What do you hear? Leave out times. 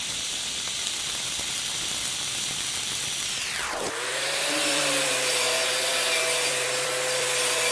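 Stick-welding arc of a 3/32 in 7018 rod running at about 91 amps, a steady crackling sizzle as a cover pass is laid.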